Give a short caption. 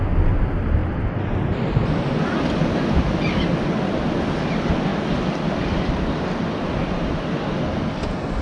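Ocean surf rolling in steadily, with wind gusting on the microphone.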